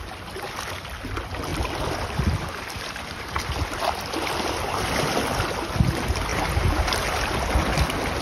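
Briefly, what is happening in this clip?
Seaside ambience: wind gusting on the microphone in uneven low rumbles over a steady hiss of small waves lapping a rocky shore.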